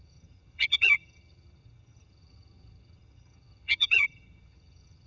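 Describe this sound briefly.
Sooty-headed bulbul (kutilang) calling.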